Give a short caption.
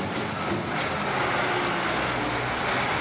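Large Caterpillar wheel loader's diesel engine running steadily.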